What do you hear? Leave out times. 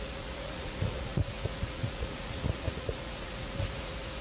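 Steady hiss and electrical hum of an open microphone channel, with a faint steady tone.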